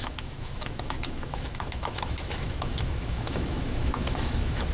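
Buttons of a handheld calculator being pressed: a run of quick, irregular plastic key clicks, several a second, as a multiplication and division are keyed in.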